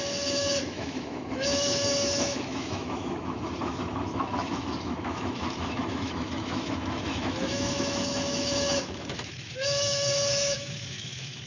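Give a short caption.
Steam train sounds.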